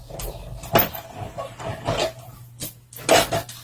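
Knocks and clatter from running a cardstock panel through a manual die-cutting machine: a sharp knock about a second in and another burst of clatter a little after three seconds, over a faint steady hum.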